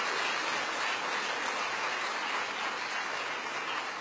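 Audience applauding steadily, a sustained clapping from a large crowd.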